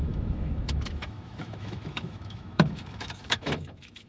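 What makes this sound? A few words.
pickup truck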